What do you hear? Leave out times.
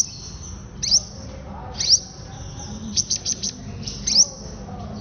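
Purple sunbird calling.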